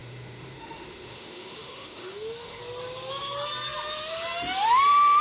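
Sensored brushless RC car motor, driven by a 120A ESC and run free on the bench, spinning up under throttle. Its whine climbs steadily in pitch from about two seconds in, rises sharply near the end, then holds as a loud high-pitched whine.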